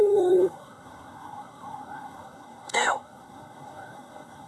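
A long held vocal 'howl' note ends under a second in. After it, a distant emergency-vehicle siren wails faintly, rising and falling about twice a second.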